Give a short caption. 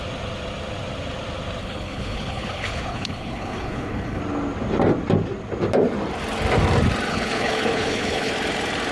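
Toyota Corolla Altis sedan with its engine idling steadily, under a scattering of sharp knocks and clicks.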